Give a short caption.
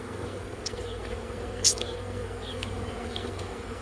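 Honeybees buzzing steadily around an open hive, a dense hum from the colony.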